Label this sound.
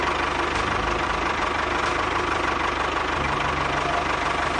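motor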